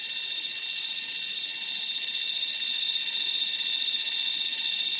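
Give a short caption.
Zoemini pocket Zink photo printer whirring steadily at a high pitch as it feeds the sheet through while printing.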